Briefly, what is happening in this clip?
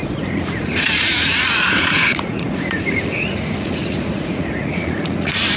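Spinning reel's drag slipping and giving line as a hooked wels catfish pulls.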